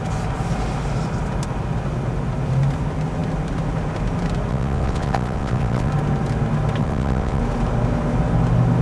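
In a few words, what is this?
car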